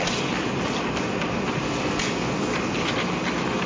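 Steady, hiss-like background noise of a meeting room's recording, with a few faint clicks and light knocks.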